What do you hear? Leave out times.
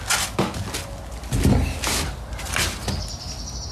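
Footsteps and scattered light knocks and scuffs as someone walks across a gritty garage floor, over a faint steady low hum.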